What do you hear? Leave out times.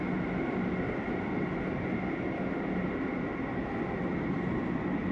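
Metro train running through an underground station.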